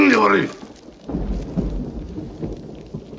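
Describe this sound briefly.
Film soundtrack.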